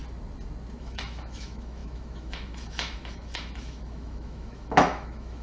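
Light clicks and scrapes of a clearing rod being worked through the barrel of an Alfa Proj 251C .22 revolver, then one louder click about four and a half seconds in.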